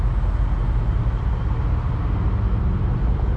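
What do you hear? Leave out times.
Peterbilt 362 cabover semi-truck's engine running steadily under way, with road noise and a few short clicks.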